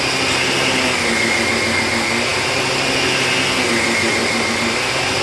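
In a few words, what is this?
vacuum cleaner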